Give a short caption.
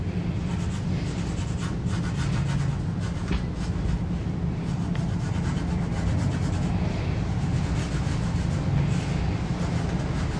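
Yellow wooden pencil sketching on drawing paper: repeated light strokes of graphite scratching and rubbing across the sheet, over a steady low hum.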